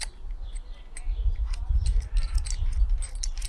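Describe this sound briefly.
A drill bit being fitted into the keyless chuck of a DeWalt cordless drill: a run of small, irregular metallic clicks and rattles from the bit and the chuck, over a low rumble.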